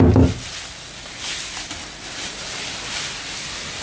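A plastic-gloved hand rubbing paraffin oil over a wooden cutting board, making a steady soft rustling hiss. A short spoken word comes right at the start and is the loudest sound.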